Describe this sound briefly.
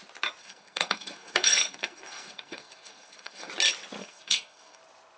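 A metal tire lever clinking and scraping against a steel wheelbarrow rim as the old tire's bead is pried off. It comes as a string of separate sharp clinks.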